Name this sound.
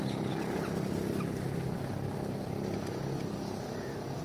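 birds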